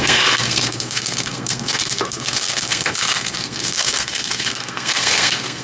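Trading card pack wrapper being torn open and crinkled, in several rustling bursts with sharp crackles, as the cards are pulled out of the pack.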